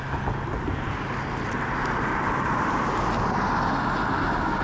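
Road traffic passing on the neighbouring highway bridge: a steady rushing noise over a low rumble that swells a little in the middle and eases off again.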